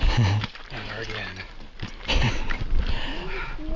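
Footsteps of a hunter in waders stepping out of shallow marsh water and through tall dry grass, with rustling and two heavy footfalls about two seconds apart.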